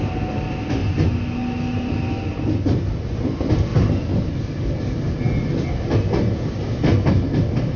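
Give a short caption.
JR West 521 series electric multiple unit pulling away from a station, heard from inside the front car.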